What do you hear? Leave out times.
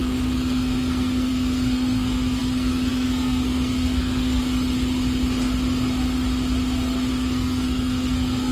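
A steady machine hum holding one constant pitch over a low rumble, unchanging throughout.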